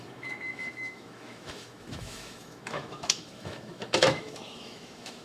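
Microwave oven beeping, a quick run of short high beeps, followed by several clicks and knocks of its door and the bowl being handled, the loudest knock about three and a half seconds in.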